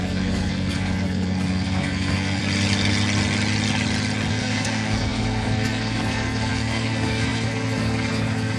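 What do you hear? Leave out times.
A vehicle engine running.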